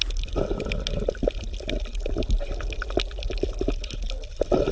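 Water sounds: irregular bubbling and crackling clicks over a steady low rumble.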